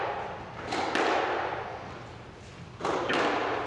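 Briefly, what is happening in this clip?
Squash ball cracking off rackets and the court walls again and again through a long rally, each hit ringing in the court. Short high squeaks of shoes on the wooden floor come between the shots.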